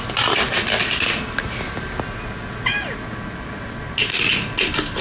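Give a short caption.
Ginger domestic cat at its food dish: two bursts of rapid clicking and clattering, with a single short meow falling in pitch between them. The cat is demanding more food.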